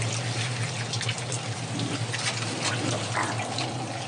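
A crowd of raccoons eating together: dense, wet chewing and crunching full of quick clicks, over a steady low hum.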